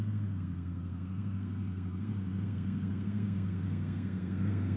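Lifted Jeep CJ engine running at low, fairly steady revs with small rises and falls in pitch as the Jeep climbs a muddy trail.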